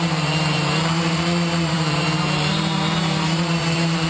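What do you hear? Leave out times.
FPV quadcopter's electric motors and propellers buzzing steadily as heard from its onboard camera, the pitch wavering with throttle changes.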